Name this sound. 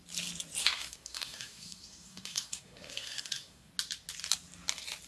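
piping bag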